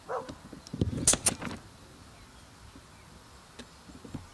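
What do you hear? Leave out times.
A dog barking a few short times, with scattered bird calls, over a faint steady low hum.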